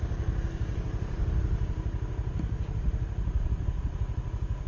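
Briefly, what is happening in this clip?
Continuous low rumble of wind buffeting the microphone.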